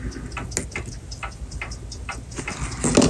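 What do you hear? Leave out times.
Rapid, even ticking of a Seiko 6139 chronograph watch movement running.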